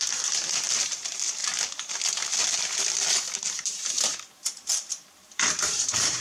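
Thin clear plastic bag crinkling and rustling as plastic model-kit sprues are handled and slid out of it, with many small crackles. It goes quiet for a moment before four and a half seconds in, then crinkles again briefly about five and a half seconds in.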